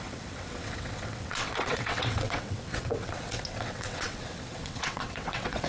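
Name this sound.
transfer tape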